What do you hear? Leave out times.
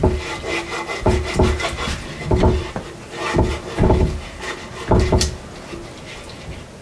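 Silicone pastry brush rubbing and scraping against the inside of black metal bread tins as they are greased, in repeated irregular strokes.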